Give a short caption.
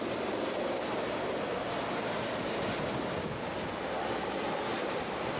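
Steady rush of wind and waves on open sea water, with wind buffeting the microphone.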